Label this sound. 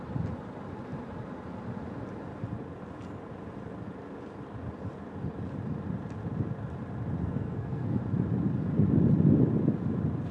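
wind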